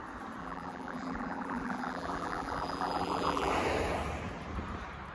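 A vehicle passing by: its noise swells to a peak about three seconds in and then fades away.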